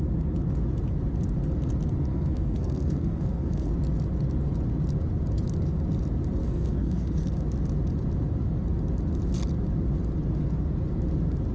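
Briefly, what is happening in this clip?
Steady low rumble of an Airbus A321's engines and rushing air, heard inside the passenger cabin during the climb after takeoff.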